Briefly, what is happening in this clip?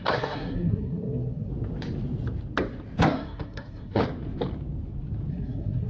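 Plastic trim panels around a Tesla Model X frunk being pulled up by hand: irregular sharp clicks and knocks as the push-in clips pop free and the panels are handled, with a few brief scraping swishes of plastic.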